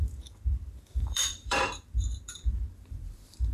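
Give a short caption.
Kitchen utensils clinking against a kadai.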